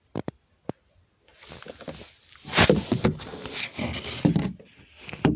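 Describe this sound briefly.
Handling noise from a phone: a few sharp clicks and taps.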